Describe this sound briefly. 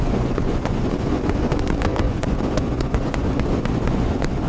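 Royal Enfield Interceptor 650's 648 cc parallel-twin running through a Red Rooster full-system aftermarket exhaust at steady highway cruising speed, its exhaust note holding fairly even over loud wind rush.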